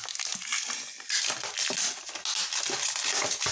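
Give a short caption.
Clear plastic blister packaging crackling and crinkling as it is handled, in a dense run of small irregular clicks and crackles.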